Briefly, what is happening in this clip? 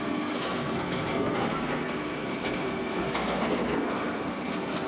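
Industrial twin-shaft shredder running, its toothed cutter rotors grinding and crushing meat in a dense, continuous mechanical din. A steady high whine runs under it, and sharp cracks come scattered throughout.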